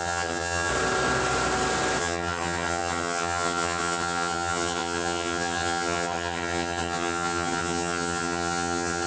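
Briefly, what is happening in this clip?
Heavy construction machine running steadily: an engine drone with a steady whine on top that shifts slightly in pitch a few times.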